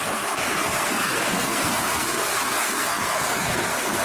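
Muddy flash-flood water rushing down a desert wash, a steady rushing noise that holds at an even level.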